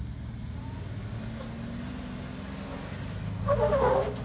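Jeep Wrangler JK engine running at low revs as the rig crawls up steep slickrock, a steady low drone. A brief louder burst cuts in about three and a half seconds in.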